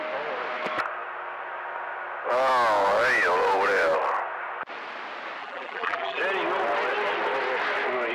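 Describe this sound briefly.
CB radio receiver on channel 28 picking up distant skip: garbled, unintelligible voices breaking through static hiss, with steady whistle tones underneath.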